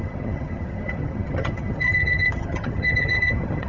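A phone ringing: two short trains of rapid high beeps about a second apart, after a few light clicks.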